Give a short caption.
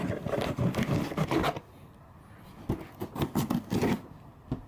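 Cardboard shipping box being handled and turned over.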